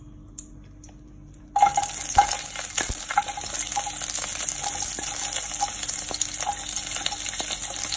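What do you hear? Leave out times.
Hot oil in a nonstick wok, quiet apart from a few faint clicks.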